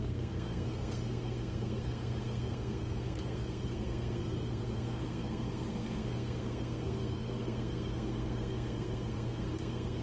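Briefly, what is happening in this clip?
Steady low hum with about seven short, sharp clicks spread through it: a rotary switch inside a brass 3/4" water shut-off valve clicking as the valve handle is turned, switching the lamp on and off.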